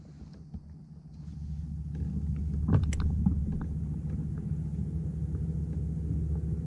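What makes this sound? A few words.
fishing reel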